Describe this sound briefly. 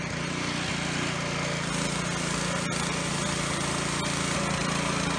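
MTD petrol power brush running steadily: its small single-cylinder engine drives the rotating bristle brush across block paving.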